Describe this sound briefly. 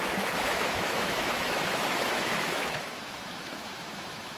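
Water rushing and splashing out of a hydraulic ram pump's impulse valve as the pump runs, a steady spraying sound with no clear beat.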